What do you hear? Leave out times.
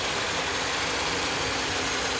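2014 RAM 1500 pickup engine idling steadily.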